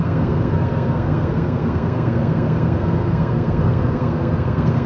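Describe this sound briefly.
Electric desk circulator fan running steadily, a constant noise with a low hum.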